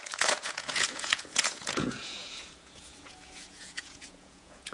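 Foil Dragon Ball Z Panini booster pack wrapper being torn open and crinkled by hand, a dense run of crackles for about two seconds, then fainter handling.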